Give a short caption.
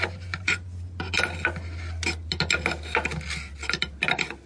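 Open-end wrench turning a threaded air-line elbow fitting into the steel top plate of a truck suspension air bag: irregular metal clicks and taps as the wrench is worked and repositioned on the fitting.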